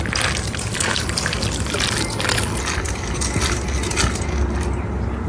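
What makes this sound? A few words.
pool cleaner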